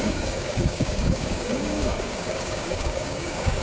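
Zoo enclosure ambience: a steady rush of background noise with faint, distant visitors' voices.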